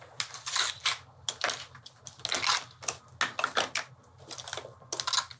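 Rummaging through a handbag: irregular rustling and small clicks and knocks of items being shifted about inside it.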